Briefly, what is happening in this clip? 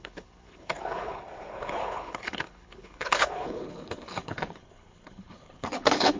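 Skateboard wheels rolling through a concrete bowl, swelling and fading with each carve, with sharp clacks of the board and trucks on the coping.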